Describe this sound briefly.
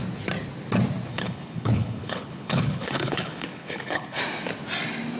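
Vurtego V3 compressed-air pogo stick bouncing on concrete.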